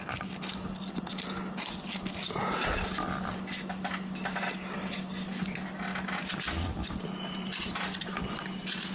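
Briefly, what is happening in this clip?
A small hand carving tool slicing and paring wood in short strokes: irregular crisp cutting clicks and scrapes with a few sharper snaps as chips break free. A faint steady hum sits underneath.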